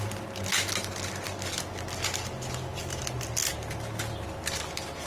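Small plastic bags of diamond-painting drills being handled on a table: light crinkling and scattered small clicks, with one sharper click about a second in, over a low steady hum.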